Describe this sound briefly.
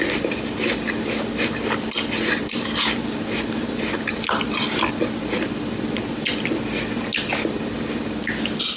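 Raw apple being bitten and chewed close to the microphone: faint, irregular crunching and wet chewing.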